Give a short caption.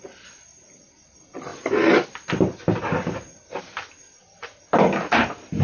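Handling noises: after a quiet moment, a run of irregular rustles and knocks as a cardboard box is rummaged through and the plastic body of an electric paint sprayer is moved and set down on the bench.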